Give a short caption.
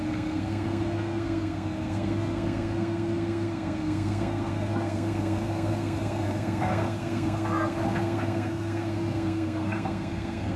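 Komatsu crawler excavator's diesel engine running steadily under load, with a steady hum as the machine swings its upper body and moves on its tracks.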